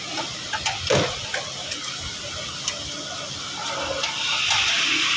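Scattered light clicks and knocks of parts and hand tools as a car's front end is reassembled, with one sharper knock about a second in. A steady hiss comes up in the background about four seconds in.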